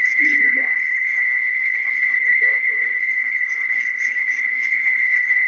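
Mole crickets singing: a loud, steady, high trilling buzz that does not break.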